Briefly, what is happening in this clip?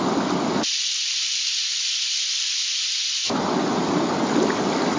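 River water running over rocks, a steady rushing noise.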